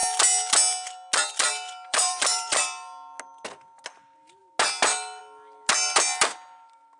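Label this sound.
gunshots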